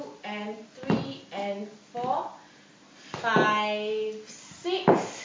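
A woman's voice calling out the dance rhythm in short, partly held syllables, with a few sharp taps.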